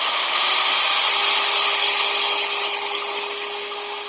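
Skil soft-start router running free at full speed in a router table with a straight bit and no wood being cut: a steady high motor whine over an even rushing noise, running smoothly. It eases off slightly toward the end.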